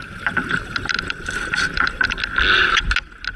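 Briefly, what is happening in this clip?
Underwater sound picked up through a GoPro housing: scuba divers breathing on their regulators.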